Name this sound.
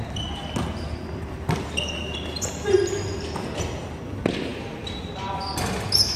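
basketball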